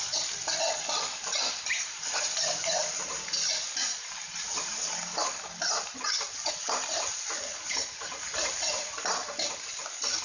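Metal spatula scraping and clinking against a wok in irregular strokes, over the steady sizzle of egg, meatballs, sausage and ground chili spice paste frying in oil. The spice paste is being stir-fried until cooked through.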